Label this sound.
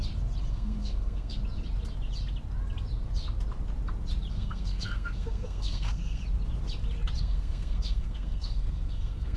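rooster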